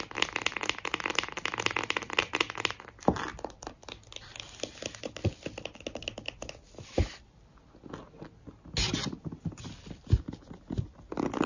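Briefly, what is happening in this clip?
Close-miked ASMR handling sounds, crisp scratching and crunching.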